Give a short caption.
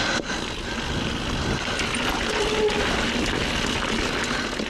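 Norco Sight A2 full-suspension mountain bike ridden along a rocky dirt singletrack: tyres rolling and crunching over dirt and rocks, with the bike rattling and sharp knocks from hits here and there.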